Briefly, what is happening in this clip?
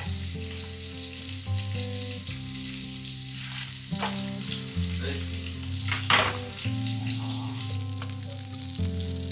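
Pancake batter sizzling in a hot frying pan, with a few sharp clinks of metal utensils against the pan and bowl.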